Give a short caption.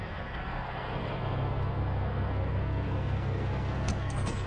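Semi truck's diesel engine running steadily at low speed while the rig is maneuvered backward.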